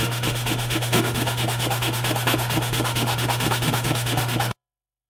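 Plastic twisty-puzzle piece being hand-sanded on wet 400-grit sandpaper laid flat on a table: a scratchy rasping in quick, even back-and-forth strokes. The sound cuts off suddenly near the end.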